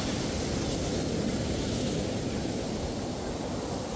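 Heavy surf from a post-typhoon swell breaking and washing up the beach, a steady rushing noise, with wind rumbling on the microphone.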